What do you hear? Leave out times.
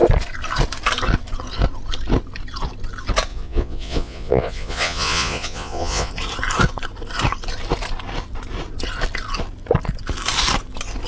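Thin, feathery balloon ice being bitten and chewed: a dense, unbroken run of crisp crunches and crackles.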